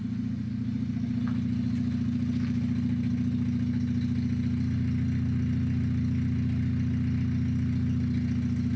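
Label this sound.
van engine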